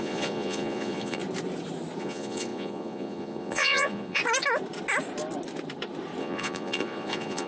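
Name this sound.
cries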